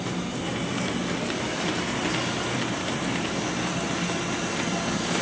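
H0-scale model freight train of covered goods wagons rolling past on the track: a steady rumble with faint clicking. A louder hiss rises near the end.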